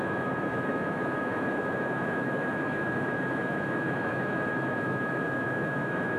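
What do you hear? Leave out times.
Aérospatiale AS350B Squirrel helicopter's turbine engine running steadily: an even rushing noise with a steady, high whine, no rise or fall in pitch.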